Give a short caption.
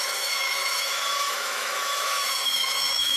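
Bandsaw running and cutting a curve through a doubled stack of boards: a steady machine whine with the blade's cutting noise.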